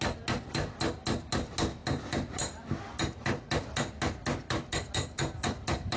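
Rapid, steady hammering on the lower body of a vehicle, about four blows a second, each with a slight metallic ring.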